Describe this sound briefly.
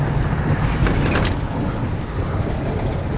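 Engine and road noise heard from inside a moving combi passenger minibus: a steady low hum under rushing road noise.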